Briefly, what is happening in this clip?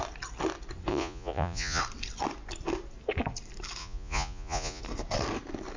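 Ice cubes coated in green powder being bitten and chewed close to the mouth.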